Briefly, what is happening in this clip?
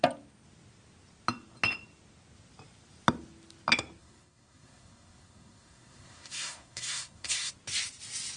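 A few sharp knocks and clinks as bottles and jars are handled and set down, two of them ringing briefly.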